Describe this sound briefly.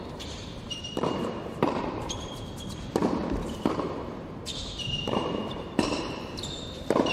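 Tennis practice rally on an indoor hard court.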